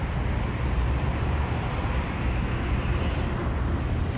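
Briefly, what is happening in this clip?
Steady road traffic noise from a busy city street.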